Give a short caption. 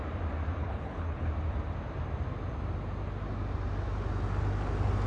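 Aircraft engine noise: a steady rush over a low rumble that swells and fades.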